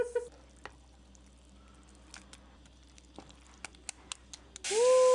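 A wooden spoon stirring and tapping in a pot of boiled tapioca pearls, a few scattered light clicks. About five seconds in, a kitchen tap comes on loudly, water pouring over the pearls in a sieve, and this is the loudest sound.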